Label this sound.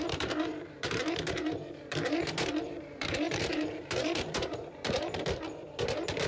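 car engine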